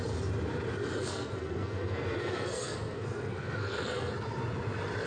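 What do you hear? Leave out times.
Double-stack container well cars of a freight train rolling past close by.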